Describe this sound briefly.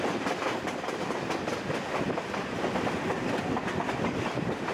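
Chepe passenger train running along the track, heard from beside a moving coach: a loud, steady rush of wheel-on-rail noise with the clickety-clack of the wheels.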